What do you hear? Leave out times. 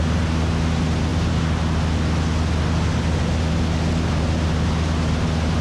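Bücker Jungmann biplane's engine running steadily in cruise flight, a constant low drone under heavy wind rush on the outside-mounted camera.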